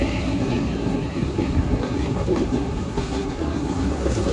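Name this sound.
freight train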